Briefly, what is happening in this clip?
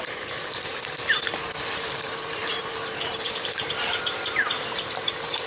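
Water trickling and dripping from a wet fine-mesh net lifted out of a fish tank, with small splashes and drips as the net is gathered and a hand net is worked through it. A steady faint hum runs underneath.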